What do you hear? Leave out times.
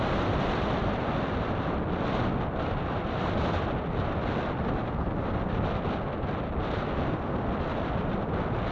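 Strong wind buffeting the camera microphone: a loud, steady rush of wind noise.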